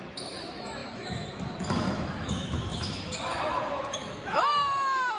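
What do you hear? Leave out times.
Volleyball being played on an indoor gym court: the ball being struck and hitting the floor.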